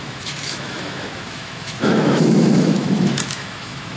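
A breath into a handheld microphone held close to the mouth, a soft noisy rush starting about two seconds in and lasting about a second and a half.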